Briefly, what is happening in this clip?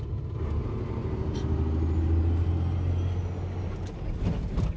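Cummins 12-valve diesel with compound turbos pulling under load, heard from inside the truck's cab as a steady deep drone.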